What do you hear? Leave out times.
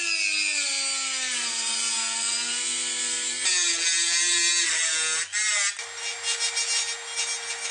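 A few light knocks and taps.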